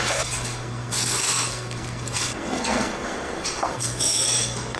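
Kitchen work clatter: a few scrapes and knocks of utensils and containers, one near the end with a short metallic ring, over a steady low hum that cuts out in the middle and comes back.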